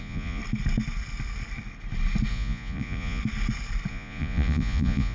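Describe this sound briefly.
Wind buffeting an action camera's microphone as a skier moves downhill, a steady rush broken by many irregular low thumps, with skis running over groomed snow.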